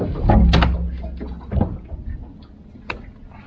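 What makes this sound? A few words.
boat deck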